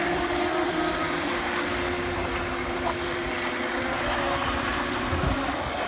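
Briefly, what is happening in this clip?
Several Pro Boat Recoil radio-controlled boats racing on open water: the whine of their brushless electric motors over the hiss of hull spray, the motor tones drifting slowly in pitch as the boats run.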